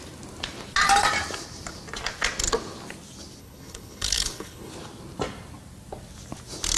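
Socket, extension and ratchet clinking against a seized bolt and the cast iron engine block as the socket is fitted and the wrench set up. The sound is a few short, separate metal clicks and clatters, some with a brief ring.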